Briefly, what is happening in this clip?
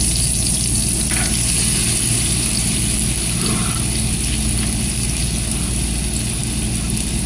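Chopped white onion sizzling in melted butter in a small frying pan: a steady frying hiss that eases slightly, with a few faint ticks as pieces drop in.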